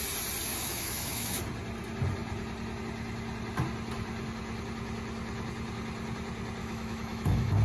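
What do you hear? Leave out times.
Hino 500 garbage truck's diesel engine running steadily at low revs.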